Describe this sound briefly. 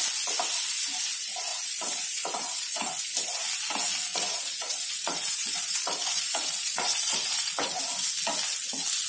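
Onion pieces frying in hot oil with tempering spices and curry leaves in a nonstick pan.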